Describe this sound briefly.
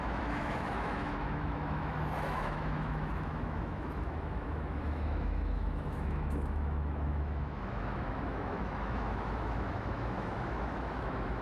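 Steady road-traffic rumble, with vehicles swelling past now and then.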